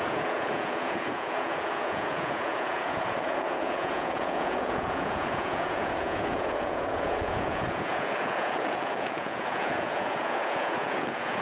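Sikorsky S-92 helicopter hovering low and air-taxiing: a steady, loud mix of main-rotor chop and twin turboshaft engine whine, with some wind noise on the microphone.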